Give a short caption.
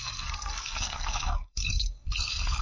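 Water poured into a glass in separate pours.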